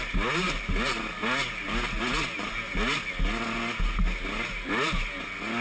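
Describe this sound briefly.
Dirt bike engine revving up and down over and over as the throttle is worked, with frequent knocks over rough ground.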